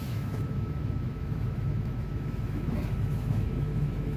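Steady low hum inside a carriage of the WHOOSH high-speed train while it stands at the platform, with a faint steady high tone above it.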